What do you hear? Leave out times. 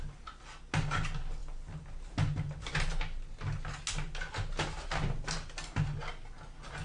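Plastic palm rest of a Dell laptop being lowered onto the base and pressed down by hand, with many irregular clicks and knocks of plastic as its hooked tabs are pushed to snap in. The palm rest does not seat easily.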